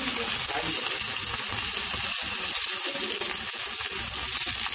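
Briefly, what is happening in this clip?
Battered zucchini slices frying in oil in a pan: a steady crackling sizzle.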